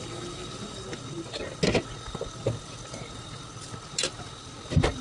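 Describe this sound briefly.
Kitchenware clatter on a karahi.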